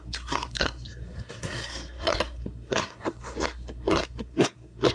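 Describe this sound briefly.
A person biting and chewing refrozen powdery matcha ice: a fast, crisp run of crunches, with a couple of brief lulls between mouthfuls.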